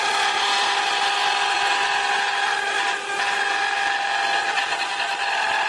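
High-speed spindle of a five-axis CNC router running with a steady whine of several tones over a hiss while its cutter machines the edge of a bent plywood chair shell; the sound dips briefly a little under three seconds in.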